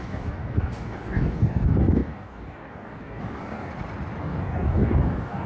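Wind buffeting the phone's microphone in two low gusts, about one and a half seconds in and again around four and a half seconds in, over a steady hum of distant highway traffic.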